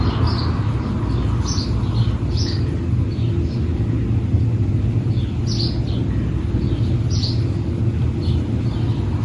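Small birds chirping: short, high chirps every second or two, over a steady low hum.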